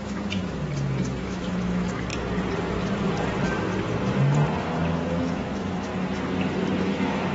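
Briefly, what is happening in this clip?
Thin stream of tap water trickling into a sink, faint, with scattered irregular drips and small ticks as a cat laps from the stream.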